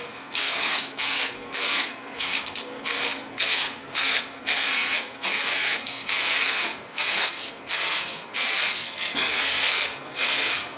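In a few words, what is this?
spray can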